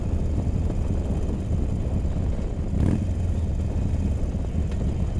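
Motorcycle engine running steadily while riding, with a dense low rumble of engine and road noise. A short thump cuts through it about two and a half seconds in.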